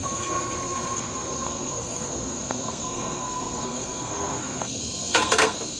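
Insects chirring in a steady, high-pitched chorus, with a few brief knocks near the end.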